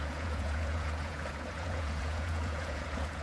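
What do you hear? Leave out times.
Water pouring out of a culvert drain pipe into a creek, splashing and rushing steadily, with a low rumble underneath that swells and eases.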